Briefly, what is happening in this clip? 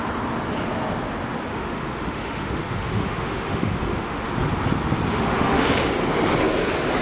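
City street traffic: buses and cars running past.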